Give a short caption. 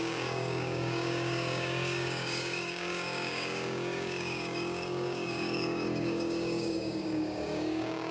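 Ford XD Falcon's 351 V8 held at high revs in a burnout, rear tyres spinning.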